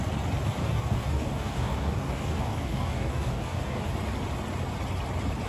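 Shallow creek water running over a pebble bed: a steady rushing with a low rumble underneath.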